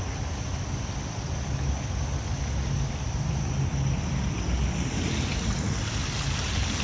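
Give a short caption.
Backyard koi pond's stone waterfall running: a steady splashing of water spilling over rocks into the pond.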